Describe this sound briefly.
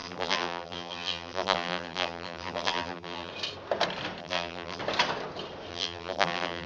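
Automatic wire-forming machine running, making U-type bucket handles.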